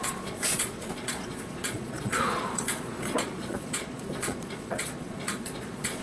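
Light, uneven metallic clicks and taps of small brass parts being handled on the strike side of a c.1915 New Haven Tambour No. 7 clock movement, with one sharper click about two and a half seconds in.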